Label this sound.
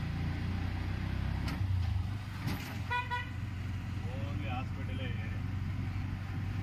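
auto-rickshaw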